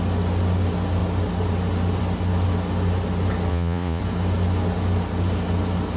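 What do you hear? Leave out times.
A steady low machine hum runs at an even level throughout.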